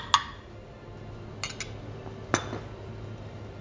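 Metal spoon clinking against a glass bowl and ceramic plate while relish is spooned out: five short, sharp clinks with a brief ring. There is a pair at the start, another pair about one and a half seconds in, and a single one a second after that, over a low steady hum.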